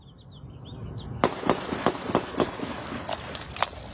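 Gunfire heard through a bystander's phone recording: a rapid, uneven string of about eight shots, starting about one and a half seconds in.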